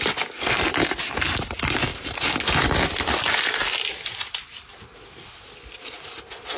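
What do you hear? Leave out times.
Foil trading-card booster pack being torn open and crinkled.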